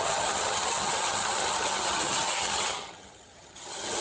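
Straightedge scraped across a freshly laid wet cement floor while screeding it level, a rhythmic rasping rub. It drops away briefly about three seconds in, then resumes.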